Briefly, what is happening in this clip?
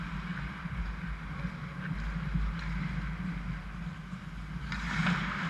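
Ice hockey skating: skate blades scraping and carving on the ice in repeated hissy bursts, over a steady low hum.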